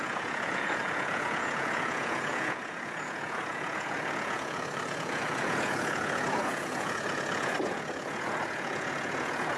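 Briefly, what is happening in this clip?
Toyota Land Cruiser VDJ79's twin-turbo V8 diesel engine running at low revs as the truck crawls slowly over rocks. The sound is steady.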